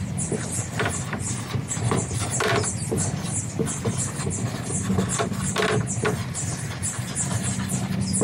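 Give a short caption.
Dry-erase marker writing on a whiteboard: faint, irregular squeaks and scratches as the felt tip strokes across the board. A few longer squeaky strokes stand out.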